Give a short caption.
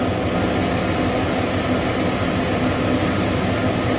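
Steady, unchanging night ambience: a constant high-pitched drone with a low hum underneath.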